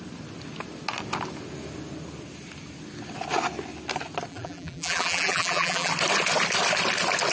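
A muddy plastic toy is handled with a few light clicks and scrapes, then water is poured over it. From about four and a half seconds in there is loud splashing as it is rinsed clean of mud.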